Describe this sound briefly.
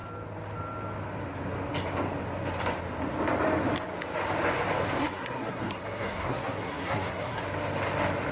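Demolition excavator's diesel engine running under load while its bucket works through brick rubble.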